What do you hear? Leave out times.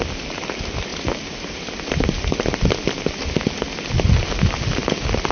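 Steady rain falling: a continuous hiss with many separate drops landing close by as sharp ticks, and now and then a dull low thud.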